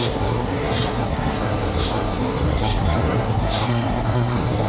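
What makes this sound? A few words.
bird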